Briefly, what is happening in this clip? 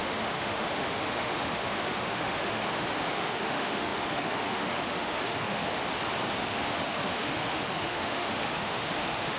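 Rushing water of the Cola de Caballo mountain waterfall and the rocky stream below it, a steady, loud roar that doesn't change. The flow is high with spring snowmelt.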